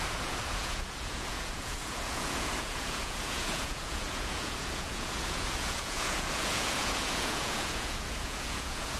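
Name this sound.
ocean waves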